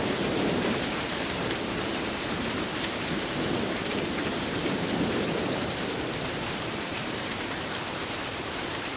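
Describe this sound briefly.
Rain falling steadily with rumbles of thunder.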